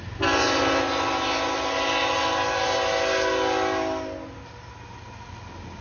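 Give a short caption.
Air horn of an approaching CN diesel freight locomotive sounding a series of chord blasts.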